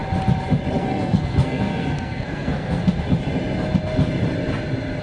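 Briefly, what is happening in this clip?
Russian Railways passenger coaches rolling past, their wheels clattering on the rails, with steady ringing tones above the clatter.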